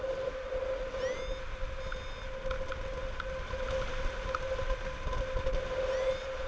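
Wind rushing over the camera microphone of a paraglider in flight, uneven and gusty. Over it sits a steady mid-pitched tone, with two short rising chirps, one about a second in and one near the end.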